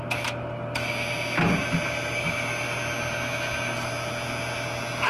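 Dixie Narco 320 soda machine vending a can after a jam was cleared: a click, then the vend motor starts running with a steady whine about half a second in, a thud shortly after, and a few clicks and knocks near the end, over the machine's steady hum.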